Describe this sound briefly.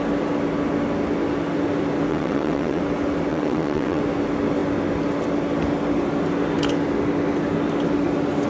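Steady mechanical hum holding one constant low tone, with a few light clicks of a wooden spatula against the pan as bread rounds roast in ghee.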